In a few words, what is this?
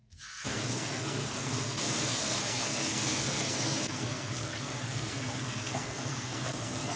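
shower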